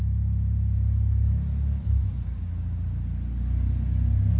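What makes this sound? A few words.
car engine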